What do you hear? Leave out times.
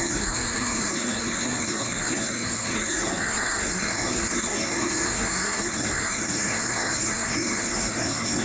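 Steady loud hiss and rush of a fire hose spraying water onto a burning speedboat, with an engine running underneath.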